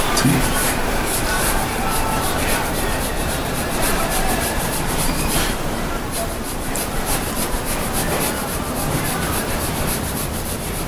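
Pencil scratching on paper in quick, short back-and-forth shading strokes, with the hand rubbing over the sheet.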